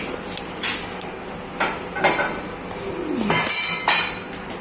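Metal motorcycle stand clinking and clanking against the floor and frame as it is set under a dirt bike: a string of sharp metallic clicks, with two louder clanks about three and a half seconds in.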